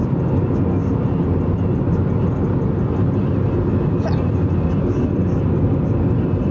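Steady, loud road rumble inside a moving car's cabin: tyre and engine noise.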